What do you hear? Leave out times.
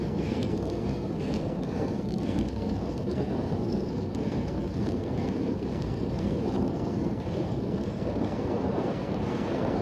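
Wind rushing over the microphone of a Garmin VIRB action camera on a moving bicycle: a steady, low rumble with no let-up.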